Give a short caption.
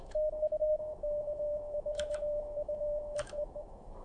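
Morse code (CW) at about 25 words per minute from the Morse Runner contest simulator: short exchanges alternate between two slightly different tone pitches as the operator's sending and the simulated stations' replies trade call signs and serial numbers. The tones sit over a steady hiss, with sharp computer-key clicks between the exchanges.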